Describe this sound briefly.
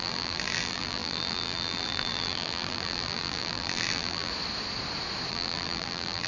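Rainforest insects droning steadily at two high pitches.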